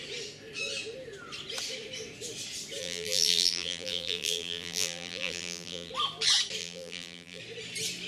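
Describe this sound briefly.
Many birds chirping and calling at once, a dense mix of high chirps over lower repeated calls.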